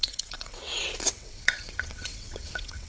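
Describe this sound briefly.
Close-miked eating: a plastic spoon scraping and clicking against a glass dish, with chewing and slurping of soft kheer in between, over a low steady hum.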